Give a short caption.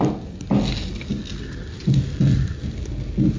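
Eggs frying in hot oil in a pan, a light steady sizzle, with a utensil scraping and knocking against the pan now and then as the eggs are stirred.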